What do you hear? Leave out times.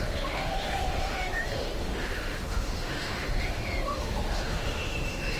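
Several songbirds chirping and singing at once in a dense, overlapping woodland chorus, over a steady low rumble of background noise.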